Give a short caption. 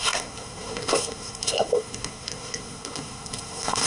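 Hands handling a 3D illusion lamp's black plastic base, flat acrylic panel and power cable on a wooden table: scattered clicks, taps and light knocks at irregular intervals.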